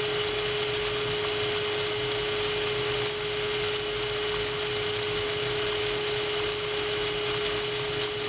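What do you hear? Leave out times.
Handheld cyclonic vacuum cleaner running steadily: an even rush of air with a constant motor hum and a faint high whine over it, no change in speed.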